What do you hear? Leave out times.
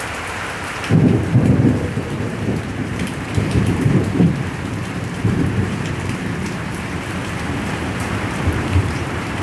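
Steady rain falls throughout.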